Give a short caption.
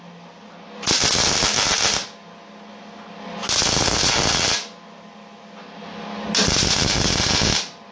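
Eastwood MIG 175 welder laying a series of short tack welds on expanded-metal steel grate.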